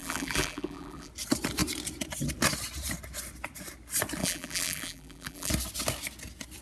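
Pokémon trading cards handled by hand: faint rustling and sharp ticks as the cards slide out of a foil booster pack and are slid through one by one.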